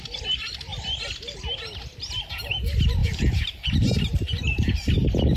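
Several small birds chirping and twittering. A low rumble grows louder about halfway through and then dominates.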